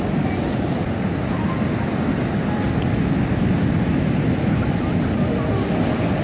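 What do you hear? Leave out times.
Rough sea surf breaking and washing in around rocks on a sandy beach.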